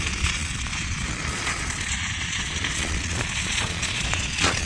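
Fire burning inside a perforated stainless steel burn cage, hissing steadily with scattered crackles and pops.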